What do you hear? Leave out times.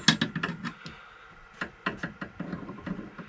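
Wrench and pliers clinking and scraping on a brass ball valve and its compression nut on copper pipe, an irregular run of clicks and knocks as the tools are set and the fitting is tightened further to stop a leak.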